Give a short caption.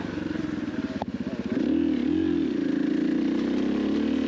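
KTM dirt bike engine running under constantly changing throttle.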